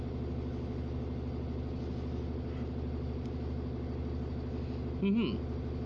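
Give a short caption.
Diesel engine of a 2007 New Flyer D40LFR city bus running steadily, heard from inside the passenger cabin as the bus drives.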